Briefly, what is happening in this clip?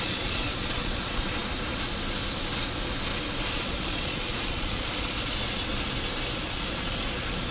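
CNC plasma cutting torch hissing steadily as its arc cuts through 22-gauge sheet steel.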